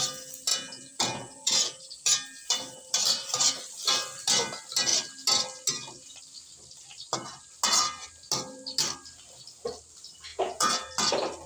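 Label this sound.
spatula and wok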